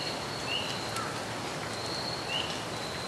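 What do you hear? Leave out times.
Autumn woodland ambience.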